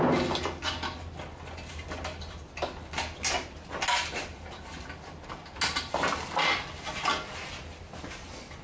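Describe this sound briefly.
Irregular clicks, knocks and rattles from a CRT television being stripped by hand, as wires and cables are tugged off the picture tube and its metal and plastic parts knock together. A few louder knocks stand out among the lighter clatter.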